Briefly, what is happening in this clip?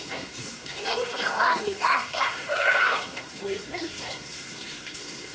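Bathroom sink tap running steadily while a toddler's hands are washed under it.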